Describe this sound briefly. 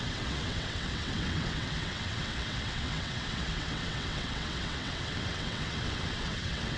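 A 3-inch cinewhoop FPV drone's brushless motors and ducted propellers, recorded by the onboard camera: a steady high whine over a rushing hiss that holds level throughout.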